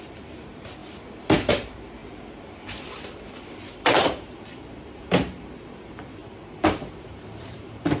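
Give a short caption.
Helinox Table One Hard Top folding camping table being set up and loaded.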